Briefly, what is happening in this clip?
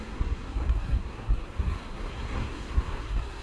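Ocean surf breaking and washing up a sandy beach, a steady hiss of foaming water, with wind buffeting the microphone in uneven low gusts.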